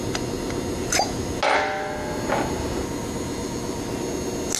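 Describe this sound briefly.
MIG welder laying short tack welds on steel.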